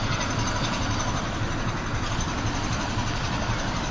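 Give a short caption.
A passing motorboat's engine running with a steady low hum across the water.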